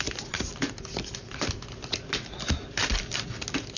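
Foil booster-pack wrappers crinkling and being torn open by hand, with playing cards being handled: a scatter of short crackles and clicks, the sharpest a little under three seconds in.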